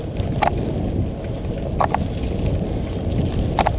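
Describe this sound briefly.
Bicycle rolling fast down a rocky dirt trail: a steady low rumble of tyres and wind, broken by sharp clicks and rattles as the bike jolts over bumps.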